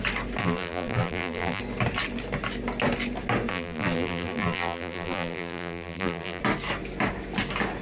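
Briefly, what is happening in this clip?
Egg whisking by hand.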